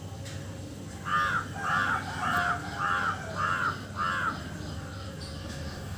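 A crow cawing six times in quick succession, starting about a second in, each caw short and harsh, about two a second.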